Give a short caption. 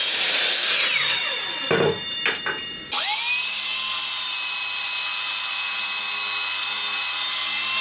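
Scattered sharp clicks and knocks of hardware being handled.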